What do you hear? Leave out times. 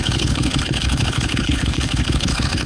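A 2011 Ducati 1198S's 1198 cc L-twin engine idles with a steady, lumpy pulse through Termignoni Titan slip-on exhausts with the dB killers removed.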